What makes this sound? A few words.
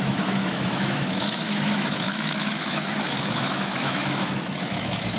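truck engine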